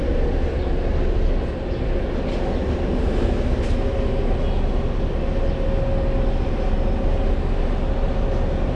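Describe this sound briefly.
Steady road traffic with heavy vehicles running close by, a deep rumble under a steady engine hum.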